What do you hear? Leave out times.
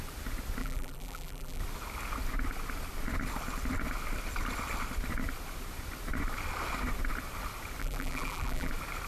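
Water sloshing and splashing close to the camera, irregular and continuous.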